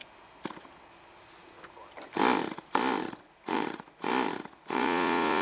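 Hand-held electric starter spinning a model airplane's glow-plug engine: four short bursts about two seconds in, each rising and falling in pitch, then a steady whir from about five seconds in.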